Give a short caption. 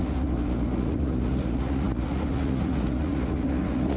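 Loud, steady wind buffeting the microphone on a Yamaha WaveRunner jet ski under way. The watercraft's engine hum comes through as a steady tone in two stretches.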